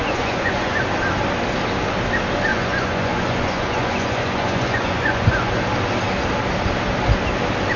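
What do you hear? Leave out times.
Small birds chirping, short falling chirps often in pairs, repeating over a steady loud rushing noise.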